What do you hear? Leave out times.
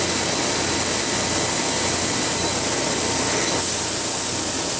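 Kern 400-watt CO2 laser cutter cutting brass sheet.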